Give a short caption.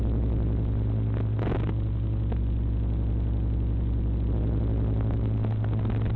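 Loud, steady low buzz on the analog FPV quadcopter's video-link audio: a stack of unchanging tones that do not follow the flying, broken now and then by short crackles.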